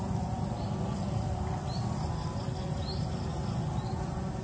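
Outdoor ambience: a few short bird chirps over a steady high insect drone and a low steady rumble.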